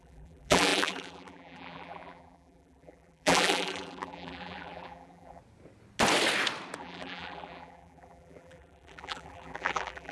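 Three single shots from an LWRC IC-DI 5.56 AR-15 fitted with a Dynamis Alliance Muzzle Thumper muzzle device, about two and a half seconds apart, each followed by a long echoing tail. A few light clicks follow near the end.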